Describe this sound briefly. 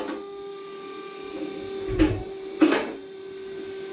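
MaxJax two-post car lift lowering the car: a steady hydraulic hum broken by a few sharp metallic clunks from the lift.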